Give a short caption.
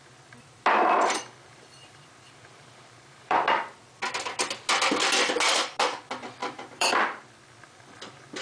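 Plates and drinking glasses clattering and clinking as they are handled in the basket of a 1948 Cameron countertop dishwasher: irregular bunches of knocks with short quiet gaps.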